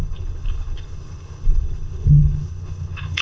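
Handling noises as a ceramic coffee mug is picked up from a desk: faint scattered clicks and rustles, a soft knock about two seconds in, and a brief noisier sound near the end, over a steady low hum.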